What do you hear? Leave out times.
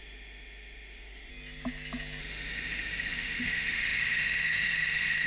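Air-compressor sound from the DCC sound decoder of an Arnold N-gauge DB class 181 locomotive, played through its small onboard speaker.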